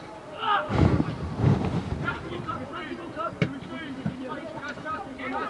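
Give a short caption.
Football players' shouts and calls across an open pitch, with an occasional sharp kick of the ball.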